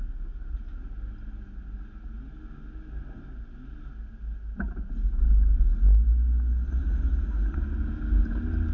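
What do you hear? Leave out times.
Toyota Hilux 4WD driving slowly over a rough, muddy track, heard from inside the cab: a steady low engine and drivetrain rumble.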